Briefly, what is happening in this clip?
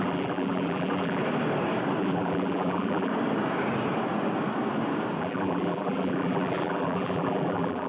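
Boeing 787-9 Dreamliner's jet engines at low taxi thrust: a steady, even roar that holds level throughout.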